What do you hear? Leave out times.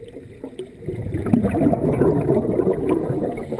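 Scuba diver's breathing through a regulator.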